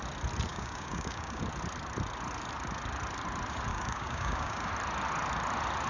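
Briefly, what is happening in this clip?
Bicycle rolling along a concrete path: steady tyre and road noise over a low rumble, with irregular small knocks and rattles from the bike.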